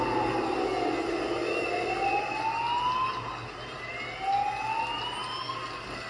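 Emergency vehicle siren wailing faintly, its pitch sliding slowly up and down in long sweeps, peaking about three times.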